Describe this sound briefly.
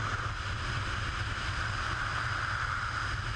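Loud, steady rush of wind buffeting a helmet-mounted camera. It starts at the open door of a jump plane and continues through skydiving freefall, where it settles into an even roar.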